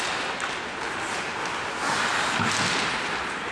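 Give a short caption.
Ice hockey play: a steady scraping haze of skates on the ice, broken by several sharp clacks of sticks and puck against the boards.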